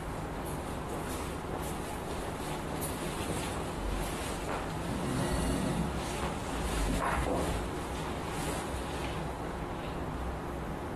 Nossa Senhora do Pópulo, Portugal - Biblioteca ESAD.CR
Recorded with TASCAM DR40